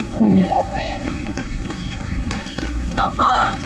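Surf skate's wheels rolling over a rough concrete street: a steady low rumble with small irregular knocks, under a few short spoken words.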